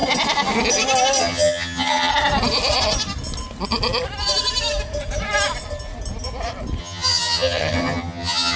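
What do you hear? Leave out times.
A flock of goats and sheep bleating, one call after another and often overlapping.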